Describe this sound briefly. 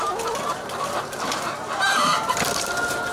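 A large flock of brown laying hens clucking and calling over one another.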